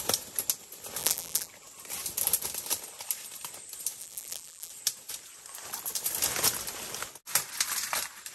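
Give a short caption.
Footsteps crunching through dry leaves and twigs on the forest floor.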